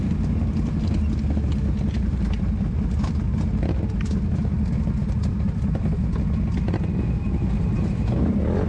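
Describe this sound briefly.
Four-wheeler's engine running steadily under way, with scattered sharp knocks and clatters through it.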